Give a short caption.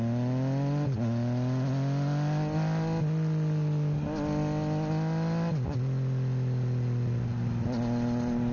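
Yamaha MT-09's three-cylinder engine breathing through a full titanium Akrapovic exhaust with no baffle, accelerating hard up through the gears.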